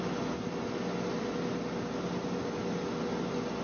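Steady hum of running machinery: an unbroken drone with a constant pitch and even level.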